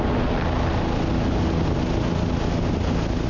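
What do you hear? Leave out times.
Helicopter's rotor and turbine engine running steadily at takeoff power as it lifts off and climbs away, a dense hum with a few low tones held underneath.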